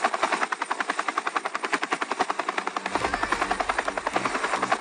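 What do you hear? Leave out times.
Two small DC hobby motors spinning the plastic rotor blades of a homemade cardboard model helicopter: a loud, steady, fast whirring rattle.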